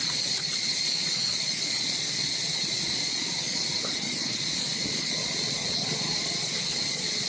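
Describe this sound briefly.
Steady chorus of insects, a continuous high buzzing drone that holds unchanged throughout.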